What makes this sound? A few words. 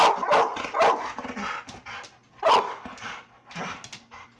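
dog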